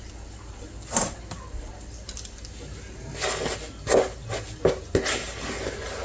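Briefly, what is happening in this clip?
A metal spoon and a wooden spoon scraping and tapping as thick fruit cake batter is scooped from a mixing bowl into a paper-lined cake tin: a scattering of soft scrapes and clicks.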